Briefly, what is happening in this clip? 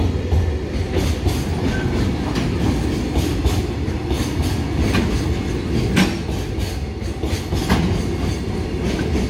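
Freight train of container flatcars passing close by, its wheels clacking over the rail joints above a steady low rumble.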